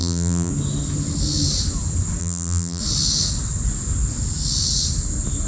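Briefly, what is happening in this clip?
Insects calling from the riverside woods.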